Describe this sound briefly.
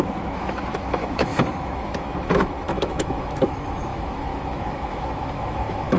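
Car idling, heard from inside the cabin as a steady hum, with scattered short clicks and knocks.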